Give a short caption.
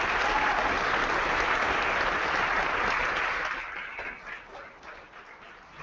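Crowd applauding.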